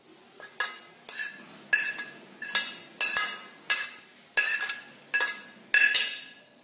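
A metal spoon clinks again and again against a ceramic plate and a steel bowl as it scrapes chopped onions off the plate. The quick run of sharp, ringing taps comes two or three a second, and a single heavier knock follows near the end.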